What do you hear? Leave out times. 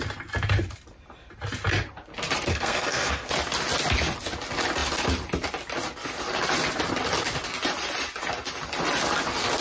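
Plastic zip-top bag rustling and crinkling as raw chicken legs are worked around in seasoned breadcrumbs.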